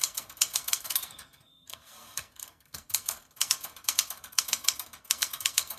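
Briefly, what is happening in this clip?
1973 Smith-Corona Sterling manual portable typewriter: a few scattered clicks as paper is fed in.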